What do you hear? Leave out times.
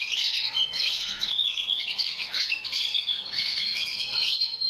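A roomful of caged Timbrado Español canaries singing at once, many overlapping trills and chirps with no break.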